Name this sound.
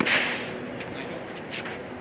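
tennis ball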